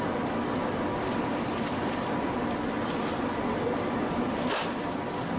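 Steady drone of the ferry MV Normandie running at sea, its engines and ventilation, with one sharp click about four and a half seconds in.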